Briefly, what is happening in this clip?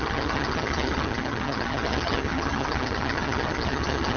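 Zetor 4911 tractor's three-cylinder diesel engine on start attempts after ten years standing.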